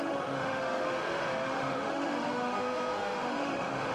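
Norton V4SV superbike's 1200 cc V4 engine running loud and steady at speed in gear on a rolling-road test bench during its end-of-line brake and power test, the first time the new engine has been run.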